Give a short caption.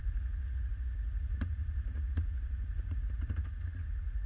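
A new Can-Am 1000R XMR ATV's V-twin engine, still being broken in, running under varying throttle as the machine is ridden.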